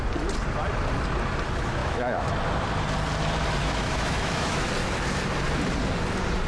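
Loud street traffic noise with a car running close by, a steady rumble that cuts off suddenly near the end.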